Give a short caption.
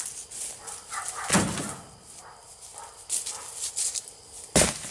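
Hammer blows breaking apart an old wooden crate.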